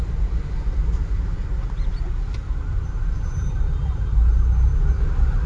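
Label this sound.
vehicle cab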